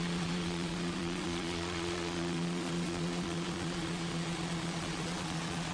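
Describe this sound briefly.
Light aircraft's engine and propeller droning, heard from inside the cabin, the pitch sinking slowly as power comes back on final approach.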